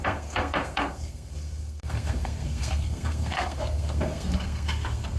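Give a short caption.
Meat cleaver chopping a raw whole chicken into quarters on a wooden cutting board: irregular sharp knocks of the blade through the bird and onto the board, a dozen or so spread out with short pauses between.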